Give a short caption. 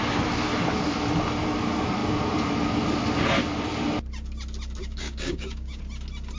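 A brush scrubbing the fiberglass bilge of a boat's battery compartment in quick, repeated back-and-forth strokes, over a steady low hum.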